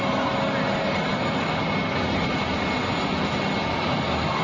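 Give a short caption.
Injection moulding machine running with a loud, steady mechanical hum and a faint high whine, while the two-colour flip-top cap mould opens.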